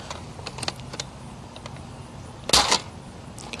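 Adventure Force Nexus Pro spring-plunger dart blaster fired with its barrel partly plugged to test the breech seal: one sharp snap about three quarters of the way through. A few faint handling clicks come before it.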